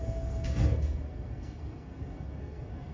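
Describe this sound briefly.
TTC T1 subway train at a station.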